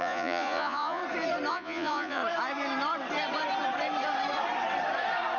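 Many voices shouting and talking over one another at once: the uproar of members in a parliamentary chamber.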